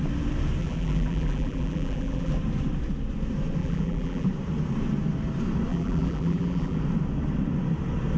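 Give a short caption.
Cabin noise of a Tesla Model 3 Mid Range RWD being driven hard through corners at around 50 mph: a loud, steady rumble of road, tyre and wind noise. A faint steady whine sits above it, and there is no engine sound.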